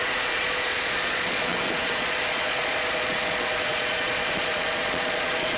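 Helicopter hovering: loud, steady engine and rotor noise with constant high whining tones.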